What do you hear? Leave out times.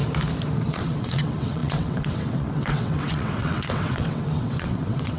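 Foil trading-card booster packs being shuffled by hand on a tabletop: irregular crinkles and light taps as the packs are picked up and dropped back onto the stack.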